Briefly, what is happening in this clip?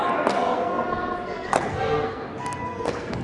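Badminton rally.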